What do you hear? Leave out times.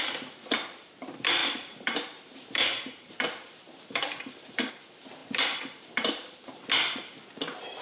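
Fly press repeatedly bringing its top swage down on a red-hot steel bar to set down a shoulder.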